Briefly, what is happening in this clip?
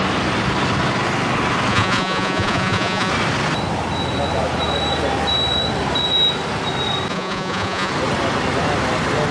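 Busy town street: motorcycles and other traffic passing steadily, with people's voices in the background. The background changes abruptly a few times.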